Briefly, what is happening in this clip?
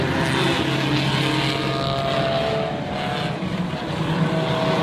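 A pack of race cars' engines heard from trackside, several at once, revving up and down as the cars accelerate and shift through the corners.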